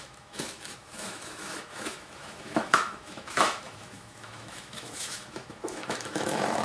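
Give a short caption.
Cardboard shipping box being opened by hand: packing tape and paper tearing and crinkling in short scattered rips and scrapes.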